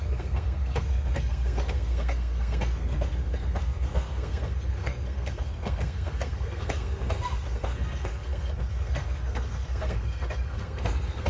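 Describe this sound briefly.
Freight train rolling past at close range.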